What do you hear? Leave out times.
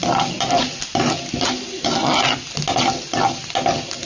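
Metal slotted ladle stirring urad dal and mustard seeds frying in hot oil in a kadai. Repeated scrapes and clinks sound over a steady sizzle as the dal is fried until it turns reddish, at the tempering stage.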